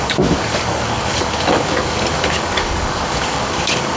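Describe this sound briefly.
Metal serving tongs handling food on a plate, giving about four light, scattered clicks and knocks over a faint, steady outdoor background.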